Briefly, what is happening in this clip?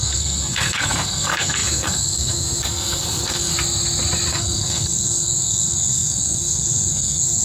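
Insects trilling in steady, unbroken high tones.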